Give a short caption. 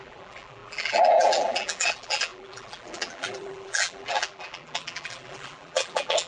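Hand tools and a brass solenoid valve being handled: scattered clicks and light metallic clinks.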